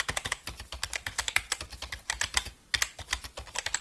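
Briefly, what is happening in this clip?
Fast typing on a computer keyboard: a quick, dense run of key clicks, broken by a few short pauses.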